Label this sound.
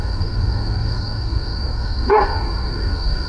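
dog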